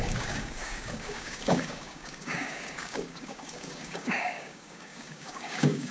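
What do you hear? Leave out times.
Drift gillnet being hauled by hand into an aluminum skiff: the net, floats and lead line rustle and knock against the hull, with several sharp knocks.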